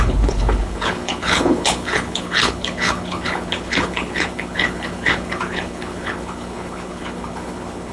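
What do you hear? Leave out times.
Close-miked crunching of Blue Takis rolled tortilla chips being bitten and chewed.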